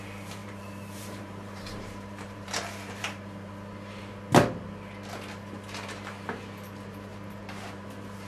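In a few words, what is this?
door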